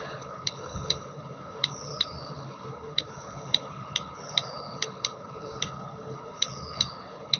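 Phone on-screen keyboard key-press clicks as text is typed: short light ticks at an uneven typing pace, about two or three a second, over a faint steady hum.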